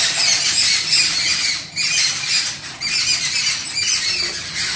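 Dense, continuous high-pitched chirping and squeaking, with brief breaks about two and three seconds in.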